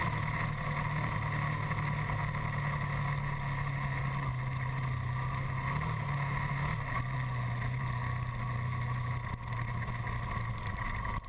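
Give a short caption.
Dirt bike engine running while riding, its note mostly steady with brief rises and falls in revs several times.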